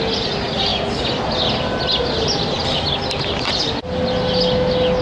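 Birds chirping busily, many short calls a few times a second, over steady street ambience. A held low tone that steps up and down in pitch runs underneath, louder after a brief dropout about two-thirds through.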